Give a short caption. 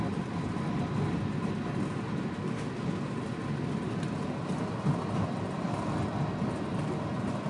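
Heathrow pod, a small battery-electric personal rapid transit car on rubber tyres, heard from inside its cabin as it runs along its concrete guideway. It makes a steady running rumble.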